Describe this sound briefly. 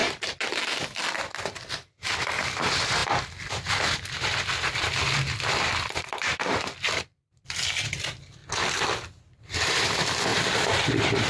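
Plastic bubble wrap crinkling and rustling as hands peel its sticky tape and unwrap it from a cardboard box, stopping briefly a few times.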